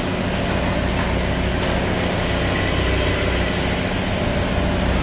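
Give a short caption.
Truck-mounted drum wood chipper running steadily under heavy engine power while a tree trunk is fed into it, with a few sharp cracks of the wood being chipped.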